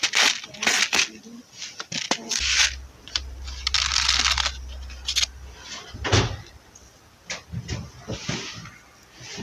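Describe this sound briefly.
A paper seed packet being handled and torn open.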